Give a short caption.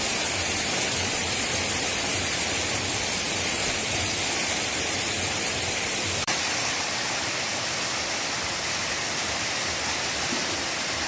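Shallow, rocky river rushing through whitewater rapids over boulders: a steady, loud rush of water.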